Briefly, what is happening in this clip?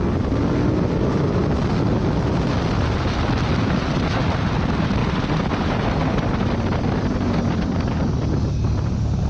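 A motorcycle engine heard from the rider's own bike while riding through a series of bends. The revs rise and fall again and again, with wind rushing over the microphone.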